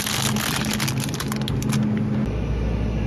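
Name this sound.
plastic packaging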